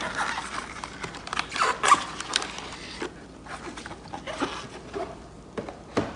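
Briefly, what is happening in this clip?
Foil-wrapped trading card packs crinkling and crackling as a stack of them is pulled from the box, fanned through and handled with gloved hands.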